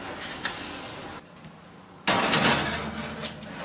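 A metal baking tray scraping and clicking as it is slid onto the wire rack of a hot oven. The sound starts suddenly a little over two seconds in and fades over about a second, after quiet handling noise.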